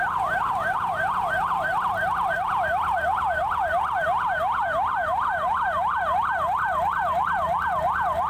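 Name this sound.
siren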